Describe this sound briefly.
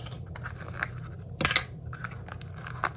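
Small collectible toy boxes and their packaging being handled and opened: scratching and tearing with scattered sharp clicks.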